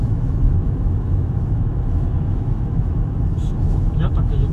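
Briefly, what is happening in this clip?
Steady low road and engine rumble inside the cabin of a car driving along a city street.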